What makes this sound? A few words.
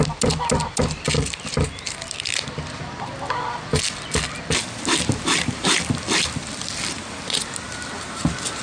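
fish scaling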